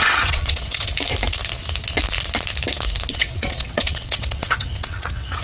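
Whole cumin seeds, bay leaves and dried red chillies crackling and popping in hot oil in an iron kadai as they are tempered, stirred with a metal spatula. A loud burst of sizzle just after the start, then a dense run of sharp pops that thins out near the end.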